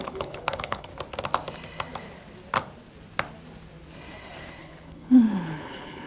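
Typing on a MacBook laptop keyboard: a quick run of key clicks, then two firmer keystrokes. About five seconds in comes the loudest sound, a short vocal groan falling in pitch.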